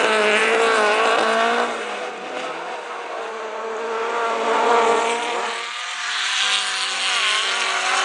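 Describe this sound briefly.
Old saloon folkrace cars racing on a dirt track, their engines revving up and down with pitch that wavers as they rise and fall, over gravel and tyre noise.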